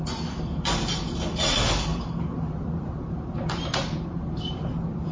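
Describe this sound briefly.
Wire dog crate rattling and clanking as its metal door is handled.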